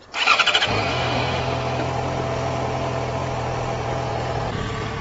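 Motorcycle electric starter cranking briefly, then the engine catches about a second in and settles into a steady idle.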